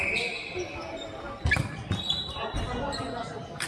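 Futsal ball being kicked and bouncing on a wooden court, with a loud thud a little under two seconds in and sharper knocks near the end. Players' shouts echo in a large sports hall.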